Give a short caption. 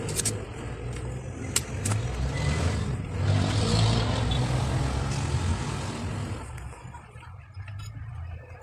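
Motor vehicle engines swelling and fading several times over a steady low hum.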